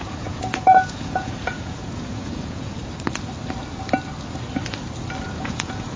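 Wood campfire crackling, with sharp pops about half a second in and again near the middle and end, over a faint hiss. Short metallic pings and clinks from an aluminium frying pan as it is held and tilted over the fire to spread linseed oil.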